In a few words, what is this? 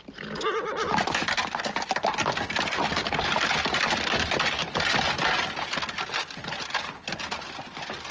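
horse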